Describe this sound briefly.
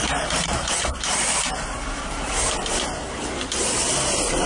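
A 1/32 scale slot car, a vintage Jaguar, lapping a plastic slot car track: its small electric motor whines and its wheels and guide rattle along the slot. The sound swells and fades as the car comes past and goes away again, with sharp clicks and knocks here and there.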